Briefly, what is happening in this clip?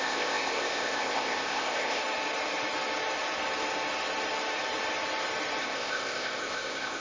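CNC lathe turning a metal velocity-stack trumpet: a steady cutting hiss over several steady whining tones from the running machine.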